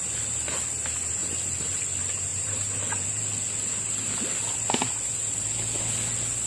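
Steady high-pitched insect chorus droning without a break, over a faint low hum, with a few light ticks and one sharper click about five seconds in.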